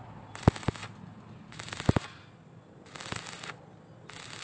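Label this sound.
welding arc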